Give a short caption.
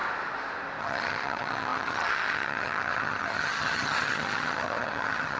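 Ice hockey play close to the goal: skates scraping the ice.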